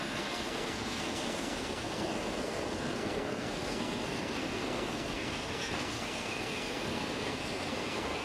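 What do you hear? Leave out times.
Double-stack intermodal container train rolling steadily past close by: steady rumble and clickety-clack of steel wheels on the rails, with a faint high wheel squeal.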